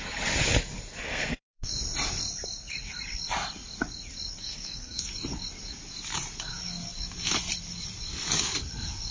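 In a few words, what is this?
insects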